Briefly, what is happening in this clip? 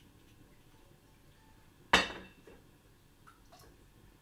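Altar vessels clinking as they are handled at the preparation of the wine and water: faint small clinks and rattles.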